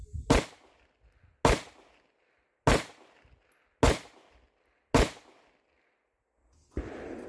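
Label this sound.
pistol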